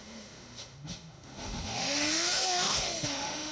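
Porsche 911 rally car's flat-six engine accelerating hard out of a hairpin and passing close by, building to a loud, rasping peak about halfway through, then falling in pitch as it moves away. Two short pops about half a second in.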